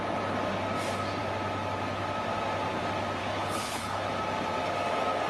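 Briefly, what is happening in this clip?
A locomotive-hauled passenger train moving past along the platform.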